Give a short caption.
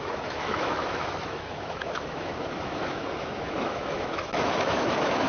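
Sea waves washing against the shore.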